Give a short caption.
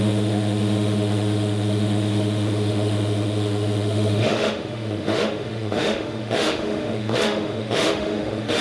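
1986 Chevrolet Caprice engine idling loud and steady through a straight-piped cat-back exhaust.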